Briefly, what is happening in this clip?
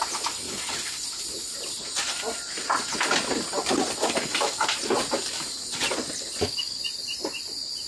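Steady high-pitched chorus of crickets and other insects.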